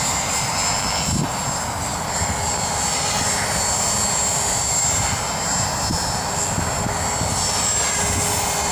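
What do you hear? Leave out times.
Align T-Rex 450 Pro electric RC helicopter flying at a distance: a steady high-pitched whine from its brushless motor and rotor head, with a fainter lower hum.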